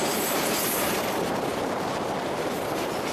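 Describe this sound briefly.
A train's wheels running steadily on the rails, a constant rumble with clickety-clack over the rail joints and brief high screeches of wheel on rail now and then.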